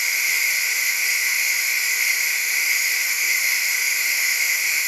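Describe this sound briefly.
LEGO Technic V6 engine model running.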